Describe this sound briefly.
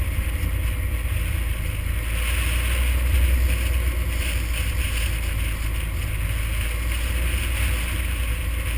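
Toyota Hilux driving along a gravel hill track.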